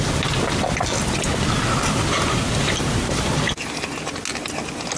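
Soft chewing and mouth clicks of two people eating donuts. The background hiss drops away suddenly about three-quarters of the way through.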